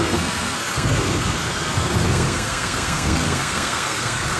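Steady heavy rain, with low rumbles swelling about a second in, around two seconds and again past three seconds.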